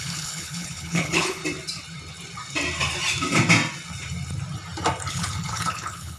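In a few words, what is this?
pouring water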